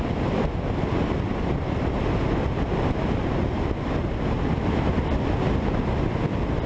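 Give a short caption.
An Alfa Romeo 33 driving along at a steady speed: a continuous low rumble of road, wind and driving noise, with no distinct engine note or changes.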